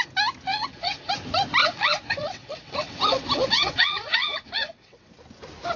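A litter of Samoyed–Siberian Husky puppies whining and yelping together in quick, high calls that bend up and down, several a second, with a short lull about four and a half seconds in.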